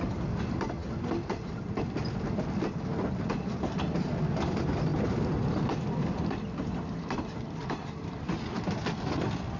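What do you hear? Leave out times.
Eastern & Oriental Express passenger coaches rolling past at close range, their wheels clicking sharply and irregularly over rail joints above a steady rumble.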